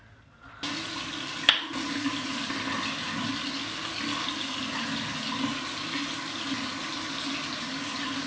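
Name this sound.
water tap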